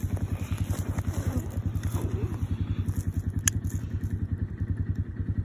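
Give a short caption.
An engine idling steadily: a low, even rumble with a fast regular pulse, with a few faint sharp clicks over it.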